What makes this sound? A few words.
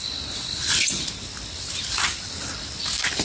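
clicks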